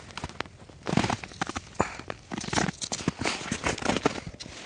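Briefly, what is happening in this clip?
Footsteps crunching in snow and the rustle of a gloved hand and clothing, coming in irregular bursts with short pauses between.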